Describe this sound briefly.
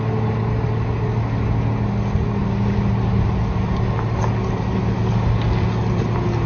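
Wheel loader's diesel engine running steadily as it carries a wrecked pickup truck on its forks.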